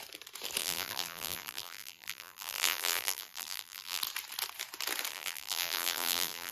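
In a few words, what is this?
plastic bag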